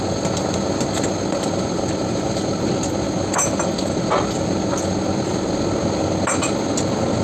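Dishes and utensils being handled at a kitchen sink: a handful of sharp clinks and knocks, the loudest a quick pair about three and a half seconds in and another pair about six and a half seconds in.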